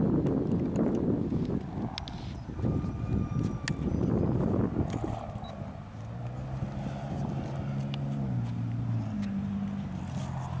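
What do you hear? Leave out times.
Wind buffeting the microphone in gusts, with a few sharp clicks as the RC helicopter is handled.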